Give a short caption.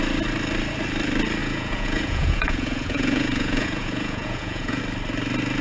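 KTM 450 single-cylinder four-stroke dirt bike engine running under load.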